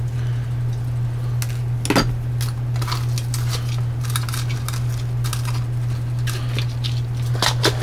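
Scattered light clicks and taps of hand tools and components being handled on a cutting mat: side cutters set down and a strip of taped resistors picked through. A steady low hum runs underneath.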